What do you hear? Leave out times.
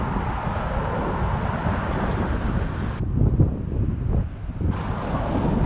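Wind buffeting a handheld GoPro's microphone while riding, a steady low rumble.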